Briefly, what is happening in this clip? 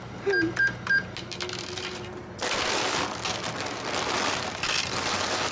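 Shop cash register rung up: a few short key beeps with clicks.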